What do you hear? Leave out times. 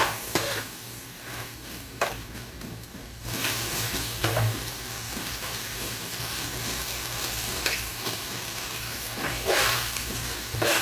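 Chicken gizzards frying and sizzling in a metal frying pan while a spatula stirs and scrapes them, with repeated clicks and knocks of the spatula against the pan.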